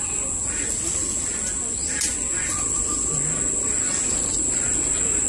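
Steady high-pitched insect buzz, with a pulsing mid-pitched chirp now and then, and one sharp click about two seconds in.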